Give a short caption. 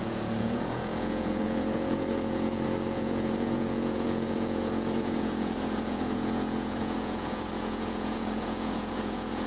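Tow boat's engine idling, with scattered sharp knocks.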